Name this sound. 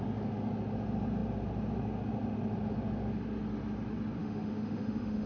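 squeaks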